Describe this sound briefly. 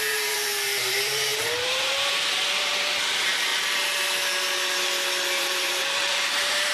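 Einhell TC-AG 115 angle grinder running, its cutting disc grinding through a metal bicycle fork tube with a loud hiss over the motor's whine.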